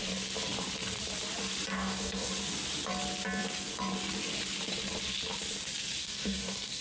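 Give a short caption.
Butter and whole garlic cloves sizzling in a metal wok.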